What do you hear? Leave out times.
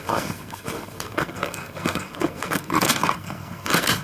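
Small cardboard toy box being torn and pried open by hand: irregular crackles, taps and crinkling of packaging.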